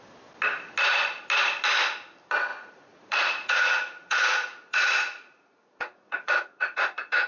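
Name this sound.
hammer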